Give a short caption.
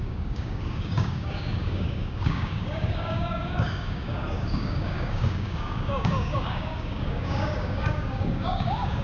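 Volleyball play in a gym: the ball is struck and hits the floor again and again at irregular intervals, among players' scattered voices over a steady low rumble.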